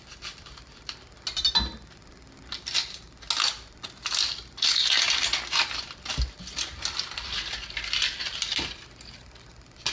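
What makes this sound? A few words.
onion skin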